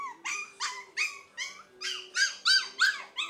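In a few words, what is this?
puppy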